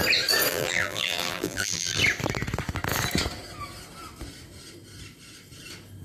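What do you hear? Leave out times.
Pet budgerigars chirping and chattering in a cage, mixed with sharp clicks and scratching, in spells.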